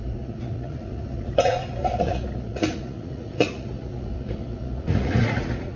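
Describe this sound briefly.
Plastic cups and containers knocking and clattering on a steel counter, and milk pouring from a plastic jug into a plastic cup, over a steady low hum of café equipment.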